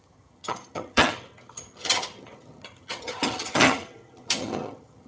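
Hard objects being handled and rummaged through: a quick string of about eight clattering knocks and rattles, starting about half a second in and lasting about four seconds.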